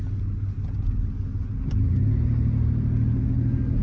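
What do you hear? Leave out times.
1995 Chevy S10 pickup's engine and Flowmaster exhaust, heard from inside the cab as the truck drives.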